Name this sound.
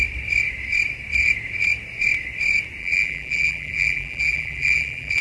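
cricket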